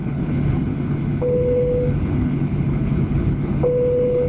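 Airliner cabin noise heard from a window seat: a steady low rumble from the jet engines. A short mid-pitched tone, starting with a click and fading out after about half a second, sounds twice over it.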